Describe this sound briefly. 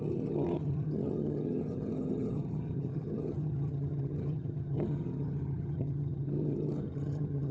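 125 cc pit bike's single-cylinder four-stroke engine running on the move, its pitch rising and falling with the throttle, with the bike clattering over a rough dirt track. There are a few short knocks.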